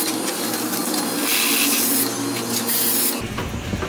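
Powder-coating gun spraying black gloss powder with a steady air hiss over a faint hum, two stronger spurts in the middle, then cutting off suddenly near the end.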